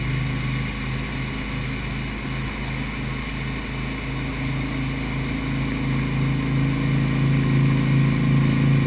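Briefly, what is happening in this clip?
Tow boat's engine running steadily under way.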